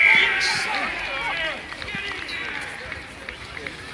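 A referee's whistle ends a long, steady blast about half a second in, over several voices shouting on the pitch. Quieter crowd and player chatter follows.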